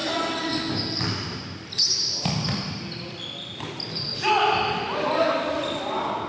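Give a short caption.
Live basketball game sound in a large gymnasium: a basketball bouncing on the wooden court, with players' voices and calls throughout.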